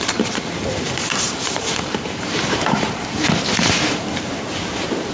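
Scattered soft clicks, taps and rustles of papers and a book being handled and gathered up on a lectern.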